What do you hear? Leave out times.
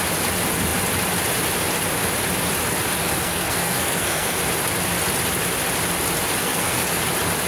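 Heavy rain pouring steadily onto pavement in a thunderstorm, a dense even hiss.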